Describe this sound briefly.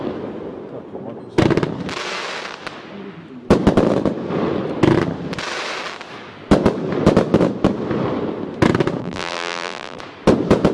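Magnum Fireworks 'Singapore Glitter' multi-shot firework cake firing in volleys.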